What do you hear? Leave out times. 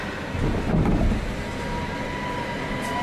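Inside a Nagoya Municipal Subway 2000-series car with a refurbished IGBT VVVF inverter, around departure from a station. The train makes a steady low running noise.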